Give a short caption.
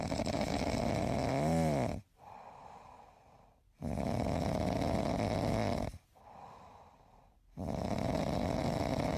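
Tabby cat snoring in slow, regular breaths.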